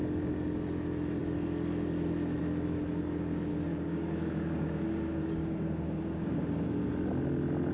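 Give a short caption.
Engine of a side-by-side utility vehicle running as it is driven.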